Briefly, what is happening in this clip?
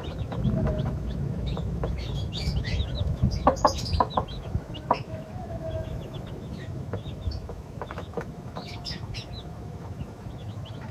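Broody hen clucking softly while her young chicks peep as they feed.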